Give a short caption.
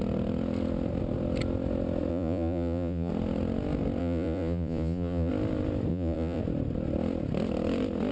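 2006 Honda CRF450R's single-cylinder four-stroke engine pulling hard uphill, its revs rising and falling constantly with the throttle, heard close up from on the bike. Knocks and clatter from the rocky trail run through it.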